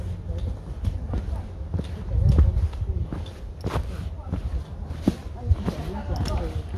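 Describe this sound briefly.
Footsteps and the irregular sharp taps of trekking-pole tips on a rocky forest trail, with faint talk of other hikers.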